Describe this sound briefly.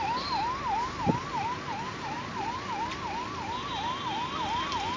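Emergency-vehicle siren sounding in a fast yelp.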